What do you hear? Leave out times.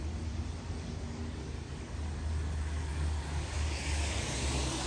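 Street traffic on wet roads: a steady low rumble of car engines.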